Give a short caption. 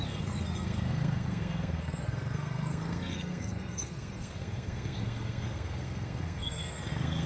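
Steady engine and road noise of a city bus moving through traffic, with vehicle horns honking.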